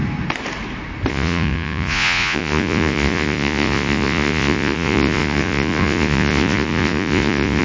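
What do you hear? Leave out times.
Aerial firework shells bursting in quick succession.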